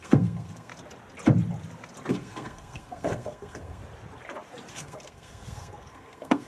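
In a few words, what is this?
waves on hull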